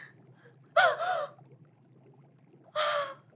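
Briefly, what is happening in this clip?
A woman's frightened, rapid gasping breaths, a couple of them with a short pitched whimper in them.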